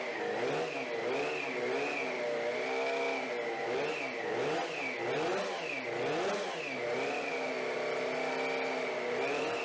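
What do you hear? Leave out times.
Custom 3D-printed 100cc two-stroke fuel-injected race engine catching on a first start and running.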